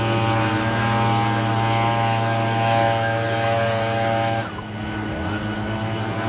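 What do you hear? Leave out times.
Handheld leaf blower running at speed, a steady pitched fan whine as it blows leaves off a concrete sidewalk.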